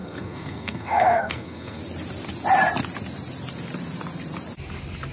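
Footsteps on stone paving under a steady high insect drone, with a short animal call twice, about a second and a half apart. The drone cuts off suddenly near the end.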